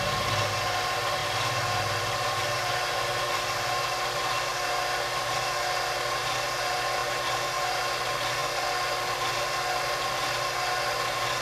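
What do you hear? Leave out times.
Sherline benchtop mill running steadily.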